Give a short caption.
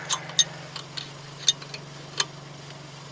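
Scattered sharp metallic clicks and clinks of a hand wrench working the wheel bearing hub's mounting bolts as they are snugged down, over a steady low hum.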